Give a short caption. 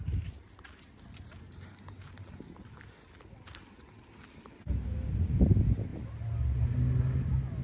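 Light crunching steps on gravel.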